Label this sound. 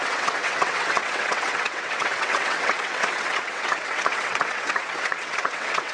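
applause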